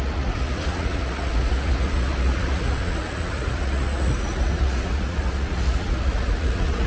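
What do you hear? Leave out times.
Street traffic: cars passing and idling at junctions.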